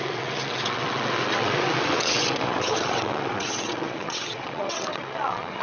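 A screwdriver scraping and turning a screw in a motorcycle's plastic body panel, with a run of short rasping strokes through the second half.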